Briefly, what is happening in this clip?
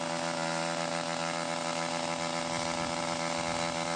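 Kawasaki KLX 125 single-cylinder four-stroke dirt bike engine with a Pro Circuit T4 exhaust, held flat out at the rev limiter for a stationary burnout. The rear wheel spins in the dirt. The engine note stays high and steady, dipping slightly now and then.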